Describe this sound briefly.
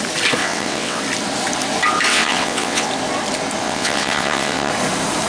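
Chicken pieces frying in a large steel wok, a steady sizzle, while metal spatulas scrape and clink against the pan as the chicken is stirred.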